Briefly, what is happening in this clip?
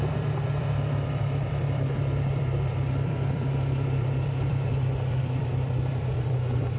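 Honda ATV's engine running steadily as the quad cruises along a paved road, a constant low drone heard close up from the handlebars.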